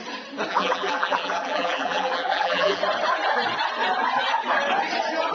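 A classroom of students laughing and chattering together, swelling up loudly about half a second in and staying loud.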